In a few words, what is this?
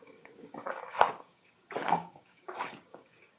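gulping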